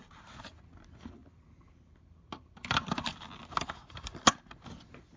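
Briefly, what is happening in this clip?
Sharp plastic clicks and scrapes of batteries being fitted into the battery compartment of a smoke and carbon monoxide alarm. They come in two bursts of handling.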